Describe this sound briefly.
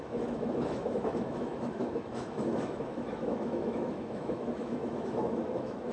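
Express train running, heard from on board.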